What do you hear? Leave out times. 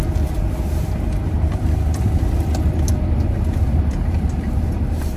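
Steady low rumble, with a faint steady hum above it and no distinct events.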